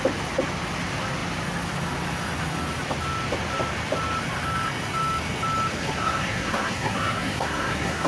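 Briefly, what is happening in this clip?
Large sawmill band saw running steadily while it cuts lengthwise through a log, slicing off a slab, over a low machine hum.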